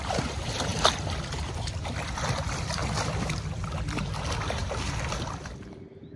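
Water splashing and churning as a swimmer kicks with fins, with scattered sharp splash ticks over a steady low rumble. It drops away suddenly near the end.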